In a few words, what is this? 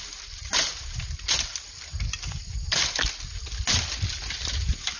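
knocks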